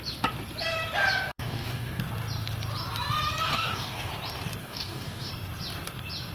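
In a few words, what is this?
rooster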